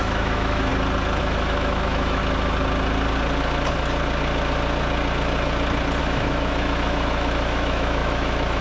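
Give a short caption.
Forklift engine running steadily.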